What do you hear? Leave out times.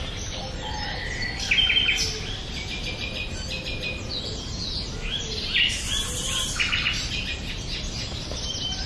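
Songbirds singing: many overlapping chirps and fast, rapidly repeated trills, with several birds calling at once.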